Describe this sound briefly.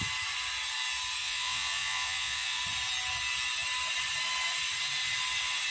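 Metal lathe running steadily with a radial drill's spindle shaft chucked in it: an even mechanical hiss with a faint high whine.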